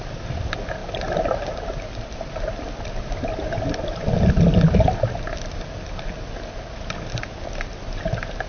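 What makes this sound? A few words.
water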